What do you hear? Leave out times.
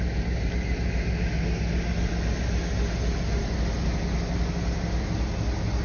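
Heavy diesel locomotive engine running with a steady low throb.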